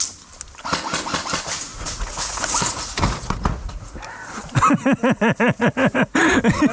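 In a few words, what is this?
human voice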